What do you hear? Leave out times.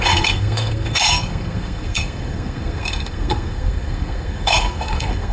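Scattered metal clinks and light knocks as the cylinder of a GY6 four-stroke scooter engine is worked by hand off its studs.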